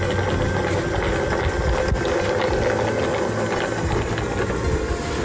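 Budget Sweepin' Robot robot vacuum running over a sandy concrete floor: a steady motor hum with scattered light ticks, and a single short thump about two seconds in.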